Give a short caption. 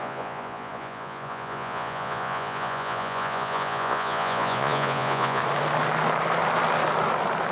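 A steady rushing, wind-like noise that slowly grows louder.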